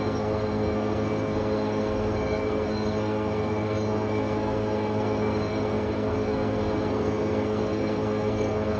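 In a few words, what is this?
woodworking machinery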